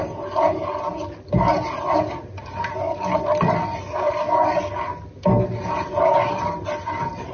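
Wooden spatula stirring and scraping thick cornmeal-and-milk sawmill gravy around a cast iron skillet in repeated strokes, with two sharper knocks of the spatula against the pan.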